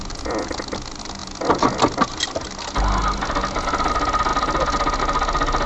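A few sharp clicks, then from about three seconds in a car engine being turned over by its starter: a steady, rapid rhythmic churning with a faint steady high tone over it.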